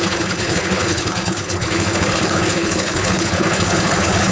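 Electric motor-driven sewing machine running steadily while stitching fabric: a constant motor hum with fast needle clatter.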